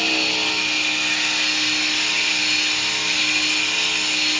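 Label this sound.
pressure washer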